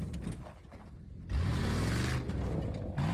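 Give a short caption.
Jeep SUV's engine revving hard in repeated surges, pitch rising and falling, as it labours to climb a steep dirt bank.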